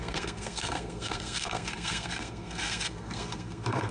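Trading cards and their cardboard box being handled by hand: scattered soft rustles, slides and light taps, with a louder cluster near the end.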